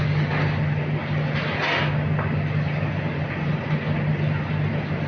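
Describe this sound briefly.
Vegetable cutlets deep-frying in hot oil in a steel kadai: a steady sizzle.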